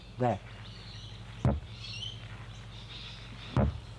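Three short, sharp knocks about two seconds apart: a golf club striking the practice hitting mat during repeated demonstration swings. Birds chirp faintly in between.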